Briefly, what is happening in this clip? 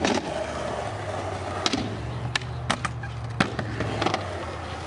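Skateboard wheels rolling on concrete as a skater rides ramps and ledges, with repeated sharp clacks of the board popping and landing scattered throughout.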